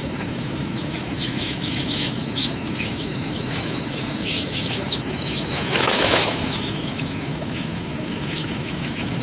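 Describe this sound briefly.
Steady high-pitched insect drone that runs unbroken.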